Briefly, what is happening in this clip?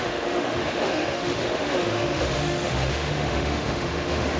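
Motorcycle engines running and revving continuously as stunt riders circle inside a steel-mesh globe of death, the engine note rising and falling.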